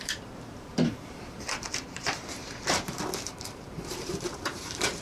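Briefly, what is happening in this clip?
Box cutter slitting the tape seals on a cardboard box, with the box being turned and handled: a run of short scratchy cuts, scrapes and knocks.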